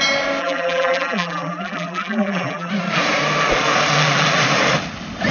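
Traxxas X-Maxx electric RC monster truck's brushless motor whining, its pitch rising and falling with the throttle and dropping about a second in, as the truck ploughs through muddy water. A loud rush of spray and splashing runs for about two seconds past the middle.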